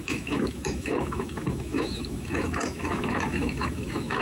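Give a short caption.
Close-miked chewing of a Wendy's Baconator bacon cheeseburger and french fries, full of small crunches and clicks.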